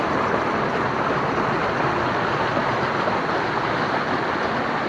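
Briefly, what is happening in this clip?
Small waterfall cascading over boulders in a stream: a loud, steady rush of water.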